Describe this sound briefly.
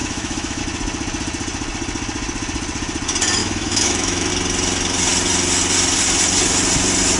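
Small gasoline engine of a portable bandsaw mill running steadily.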